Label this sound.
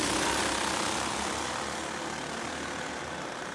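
go-kart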